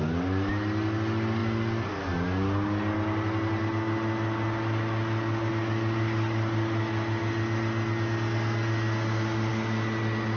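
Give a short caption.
Echo gas leaf blower running.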